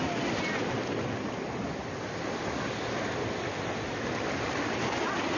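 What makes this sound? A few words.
sea waves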